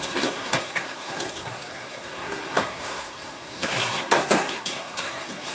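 Kitchen clatter: scattered sharp knocks and clinks of metal pans and utensils, several in a row about a second apart, with a denser cluster of knocks near the end.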